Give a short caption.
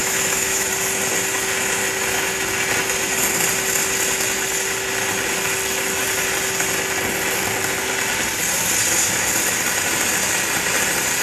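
Shielded metal arc (stick) welding arc of a 3/32-inch E6010 electrode on mild steel plate, run DCEP at about 70 amps from a Miller Dynasty: a steady crackling sizzle as a bead is laid, without a break.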